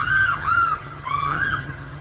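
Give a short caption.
Mute swan cygnets calling: about a dozen short, arched, whistling calls, often in quick pairs.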